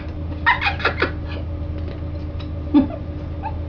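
A woman's laughter tails off into a few short, squeaky, high-pitched giggles about a second in, with one more brief squeal near the end, over a steady low hum.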